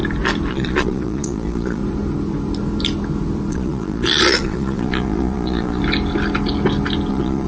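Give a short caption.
Close-up eating sounds: chewing and biting of curry rice with kimchi.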